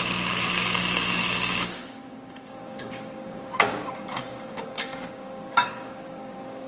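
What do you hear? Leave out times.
Wire-feed welder running two long continuous beads on steel.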